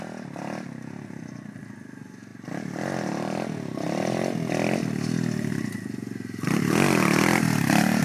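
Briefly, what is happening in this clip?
A 125cc pit bike's single-cylinder engine revving hard in repeated bursts, the pitch climbing and dropping with each twist of the throttle while the bike rides on its back wheel.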